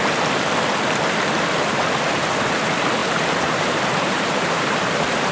La Côte-de-Gaspé Regional County Municipality, QC, Canada - Steam with bubble at the Forillon park
Steam with bubble at the Forillon park
REC: Zoom H4N